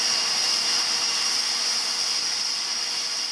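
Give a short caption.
Aircraft turbine engine whine over a steady rushing hiss.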